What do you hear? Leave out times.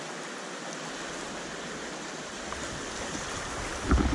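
Rushing whitewater of river rapids, a steady hiss of moving water heard from water level.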